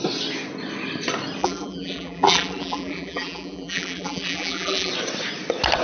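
A brass cooking pot's lid lifted off with a single clink about two and a half seconds in, then a steel ladle clinks twice in quick succession against the pot as the kheer is stirred near the end. Faint birds chirping behind.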